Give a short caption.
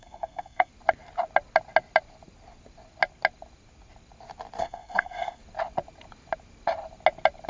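Knife chopping vegetables on a cutting board: irregular sharp taps and knocks, some in quick runs of several strokes, with soft rustling in between.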